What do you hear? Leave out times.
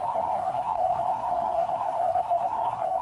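Morse code (CW) heard on a QCX low-power transceiver's receiver.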